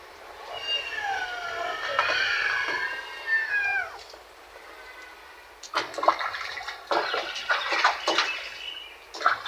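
A kitten meowing, a run of high, wavering cries lasting about three seconds, while it is held in a tub of bath water. From about five and a half seconds in, water splashes in the tub as the kitten is washed.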